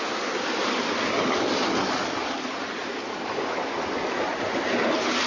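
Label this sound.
waves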